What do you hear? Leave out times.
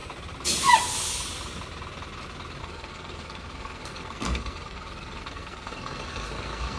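Thaco Forland dump truck's diesel engine running while its hydraulic hoist tips the bed to unload sand.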